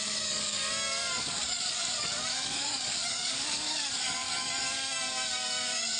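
Small FPV250 quadcopter's four 2400Kv brushless motors and propellers running, picked up by the camera on board. The pitch wavers and splits into several tones from about half a second in as the motor speeds shift while the quad turns, then settles back to a steady hum near the end.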